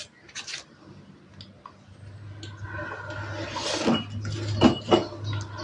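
Small paper and card pieces being handled and shifted on a craft cutting mat, with light rustles and taps, then a sharper knock near the end as a small glass jar holding glue bottles is picked up. A low steady hum comes in about two seconds in.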